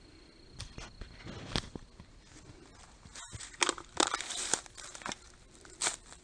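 Footsteps crunching through dry leaves and twigs on a forest floor: a handful of crackling steps, the loudest bunched together a little past the middle.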